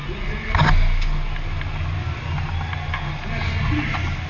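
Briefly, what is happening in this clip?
Stock Car race car's V8 engine idling steadily, heard from inside the cockpit.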